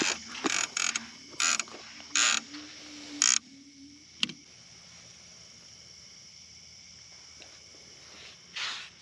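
A baitcasting reel's clicker ratcheting in several short bursts as a fish pulls line off the spool, the sign of a bite, then one sharp click.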